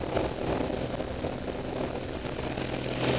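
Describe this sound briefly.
Steady drone of a single-engine light aircraft's engine and propeller, heard from inside the cabin.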